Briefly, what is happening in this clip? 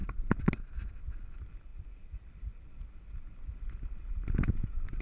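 Mountain bike descending a rough dirt singletrack.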